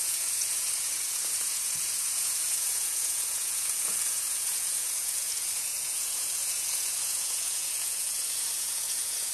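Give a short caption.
Ground wild boar patties sizzling steadily as they fry in oil in a stainless steel frying pan, with a few light ticks along the way.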